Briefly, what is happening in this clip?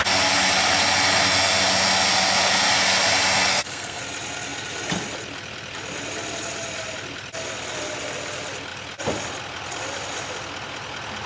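Farm tractor engine running steadily while pulling a trailer loaded with a pickup truck. The sound jumps abruptly in level and tone several times, and a few sharp knocks come through in the quieter middle stretch.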